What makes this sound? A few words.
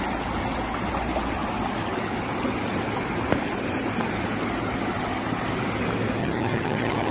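stream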